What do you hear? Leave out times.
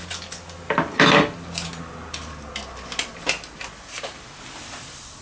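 Clicks, knocks and clatter of a Panasonic SD-MDX100 bread maker being handled and loaded.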